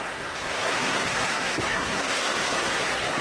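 Strong wind rushing over the microphone with a low rumble, mixed with the wash of small waves on the shore, a steady noise that swells slightly about half a second in.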